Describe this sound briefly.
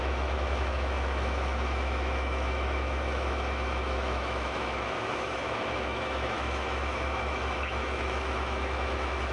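Diesel engines of road-paving machinery running steadily.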